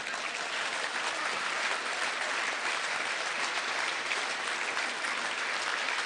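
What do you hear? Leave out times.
Audience applauding.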